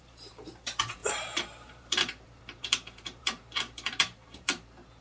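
8 mm nut driver working the adjustment nut on a Thorens TD-160 turntable's spring suspension, raising that side of the sub-chassis: about a dozen small, irregular clicks and taps.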